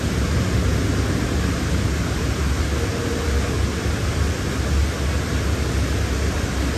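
Steady background noise: a low rumble with an even hiss over it and no distinct events.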